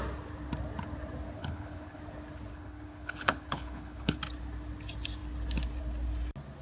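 Scattered small clicks and taps of a plastic syringe and its tube being worked while old brake fluid is drawn out of the brake fluid reservoir, over a steady low hum that cuts off abruptly near the end.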